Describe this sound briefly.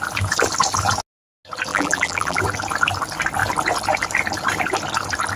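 Snail curry boiling in a pan: the thick gravy bubbles with many small irregular pops and plops.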